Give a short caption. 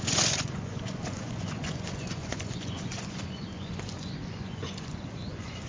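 Freshly caught fish flapping against a cast net and the grass in irregular short flurries.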